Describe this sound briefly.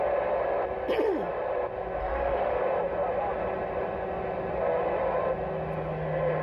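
Uniden Grant XL CB radio receiving: a steady hiss of static with faint, unintelligible voices.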